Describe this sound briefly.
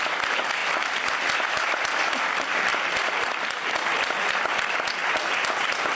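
Audience applauding: dense, steady clapping with no break.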